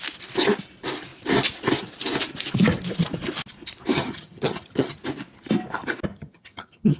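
A man loudly slurping and chewing long noodle strips lifted with chopsticks: a quick irregular run of wet sucks and smacks that thins out to a few soft clicks over the last couple of seconds.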